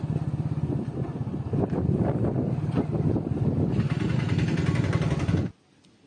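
Motorcycle engine running at a steady pulse while riding along a rough dirt track, with scattered knocks over it. The sound cuts off suddenly near the end.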